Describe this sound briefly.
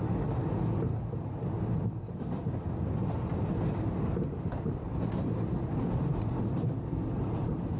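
Enshu Railway 2000 series electric train running along the line, heard from inside the front cab: a steady rumble of wheels on the rails.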